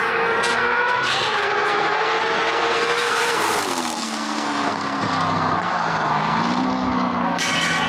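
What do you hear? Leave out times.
Hennessey-tuned Corvette ZR1's supercharged V8 running at a steady note with a deep rumble.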